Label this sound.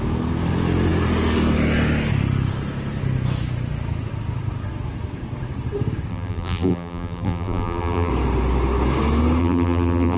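truck engine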